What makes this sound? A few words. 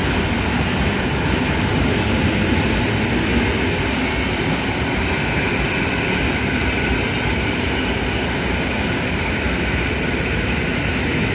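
train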